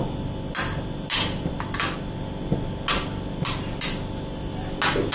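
A metal spoon clinking and scraping against a glass bowl as grated coconut is knocked out of it: a string of short, sharp clinks, roughly one every half second.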